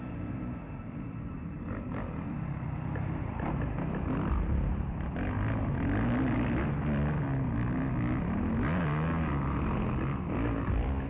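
Motocross bike engines revving hard as two riders come down the track and pass close by. The throttle rises and falls through a turn, and the engines get louder from about five and a half seconds in.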